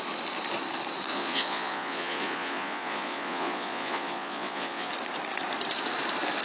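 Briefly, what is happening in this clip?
Small fire of dry twigs and pine sprigs crackling faintly, with scattered sharp pops.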